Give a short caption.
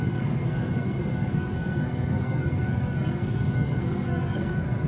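Cabin noise inside a Boeing 737 MAX 8: a steady low rumble with a steady high whine over it.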